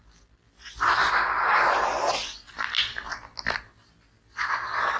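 Gloved hands handling watch packaging: two stretches of crinkling rustle, about a second in and again near the end, with a few sharp clicks and taps between them.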